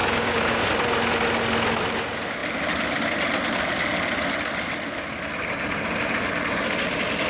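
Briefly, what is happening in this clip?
Old Al-Ghazi diesel tractor working under load, driving a front-mounted reaper binder through standing wheat: steady engine running mixed with the reaper's mechanical noise.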